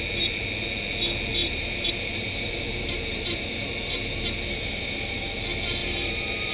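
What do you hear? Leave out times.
Handheld rotary tool running with a steady high-pitched whine, its small round burr grinding away at a piece of XPS foam to thin it down, with short irregular scratching whenever the bit bites in.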